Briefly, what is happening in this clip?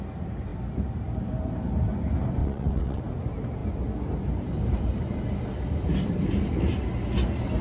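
Street trams running on track set in the road: a low rumble that slowly grows louder.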